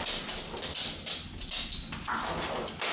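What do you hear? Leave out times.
Dog leashes being clipped onto collars: an irregular run of sharp metal clicks and clinks from the leash snaps and collar hardware.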